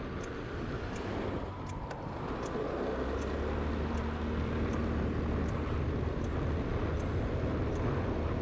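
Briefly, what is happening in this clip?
Motorcycle engine running at road speed as it travels, its note easing off briefly a couple of times and steadying again, with wind rushing over the microphone.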